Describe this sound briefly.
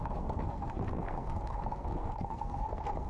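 Ride noise from a small electric vehicle on wet streets: wheels rumbling and rattling over cobblestones, with a steady high hum throughout.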